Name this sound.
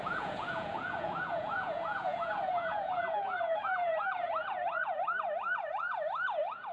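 siren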